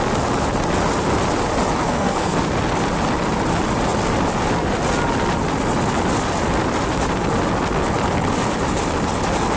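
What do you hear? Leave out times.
Express passenger train running at speed, heard at an open coach window: a loud, steady rush of running noise from the wheels on the rails and the air going past, with no let-up.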